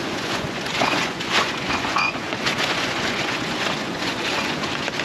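Plastic litter (water bottles and wrappers) crinkling and crackling irregularly as it is stuffed into a bag, over a steady rush of stream water.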